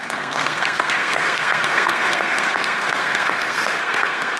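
Audience applauding: many hands clapping together, with sharp single claps standing out from the steady patter.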